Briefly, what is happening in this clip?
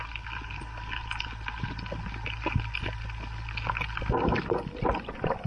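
Underwater sound picked up by a diver's camera: scattered sharp clicks and crackles over a low steady hum.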